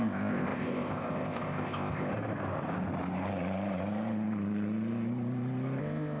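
Rally car engine at high revs as the car passes and accelerates away, its pitch rising steadily over several seconds.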